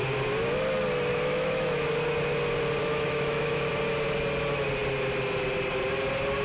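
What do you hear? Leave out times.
Wizard X220 racing quadcopter's brushless motors and propellers whining loudly in flight, heard through the onboard camera.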